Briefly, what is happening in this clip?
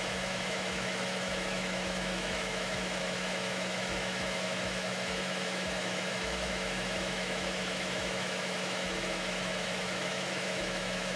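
Ninja countertop blender running at high speed on its Extract program, blending a smoothie of fruit with pits, spinach and ice into liquid.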